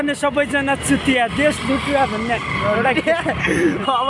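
A man's voice, with one note held for about a second midway, over street traffic noise.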